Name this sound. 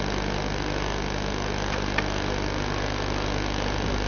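background noise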